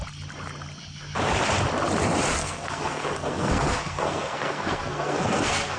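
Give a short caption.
Water splashing and sloshing around a hooked brown shark being brought alongside a kayak.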